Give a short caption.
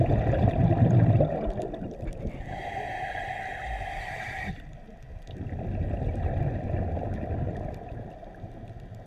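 Scuba diver breathing underwater through a regulator: long bubbling exhalations alternate with three shorter hissing inhalations that carry a steady tone.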